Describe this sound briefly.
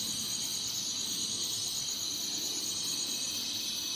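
Night insect chorus of crickets and other insects, with several steady high-pitched trills running together.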